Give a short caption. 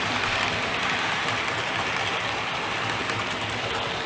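OO gauge model railway coaches rolling past on the track, a steady rumble of metal wheels on the rails with faint clicks, fading slowly as the train moves away.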